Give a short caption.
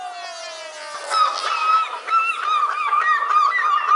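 Gull long call: one drawn-out falling note.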